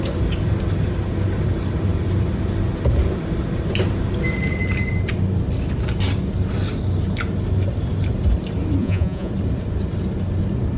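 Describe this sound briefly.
A person eating at close range: chewing, wet mouth clicks and lip smacks as she bites into shrimp and corn on the cob, over a steady low hum.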